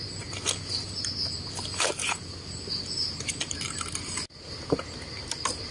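A steady, high-pitched chorus of forest insects, with scattered clicks and rustles as a knife trims the stems of freshly picked mushrooms among dry leaves. The sound breaks off for a moment a little before the end.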